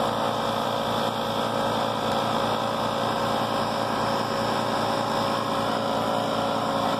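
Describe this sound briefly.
A Champion 4000-watt portable generator's engine running steadily with an even low pulsing, powering a Ridgid air compressor plugged into it.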